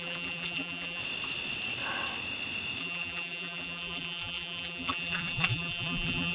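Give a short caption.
Crickets trilling steadily in a high, unbroken tone.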